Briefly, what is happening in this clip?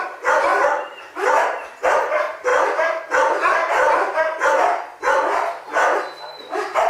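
A pack of dogs barking together.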